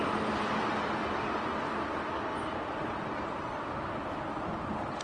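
Freight train of oil tank cars pulling away after the last car has passed: the rush and rumble of steel wheels on the rails fading steadily.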